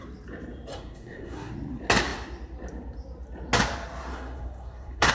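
Three loud, sharp bangs about a second and a half apart, each with a short fading tail.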